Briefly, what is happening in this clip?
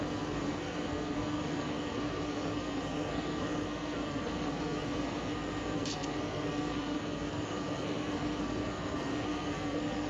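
Steady, loud drone of running rooftop machinery, typical of HVAC units, with a strong low hum.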